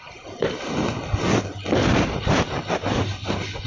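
A sharp click, then a whiteboard being wiped with a sponge eraser: a series of uneven rubbing strokes about two a second over a faint low hum.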